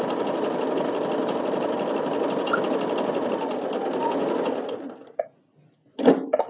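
Yamata FY-930 portable sewing machine running steadily, stitching a decorative pattern through fabric. It slows and stops about five seconds in, and a few short clicks follow near the end.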